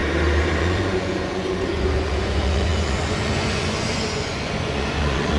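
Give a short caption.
Road traffic passing close by: a low engine and tyre rumble that swells and fades as vehicles go by.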